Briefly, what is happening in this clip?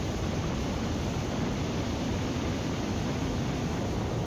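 Steady rush of wind noise over the microphone on a Yamaha R15 V3 sport bike cruising at about 100 km/h in sixth gear.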